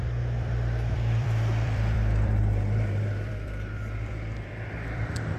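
Steady low hum of a motor vehicle's engine running, over a haze of outdoor noise, with a single sharp click a little after five seconds in.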